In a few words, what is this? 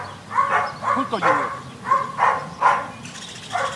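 dog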